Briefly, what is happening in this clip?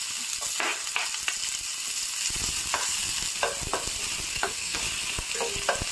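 Chopped onions sizzling in hot ghee in a non-stick pan, with a spatula scraping and stirring them in many short strokes over a steady hiss.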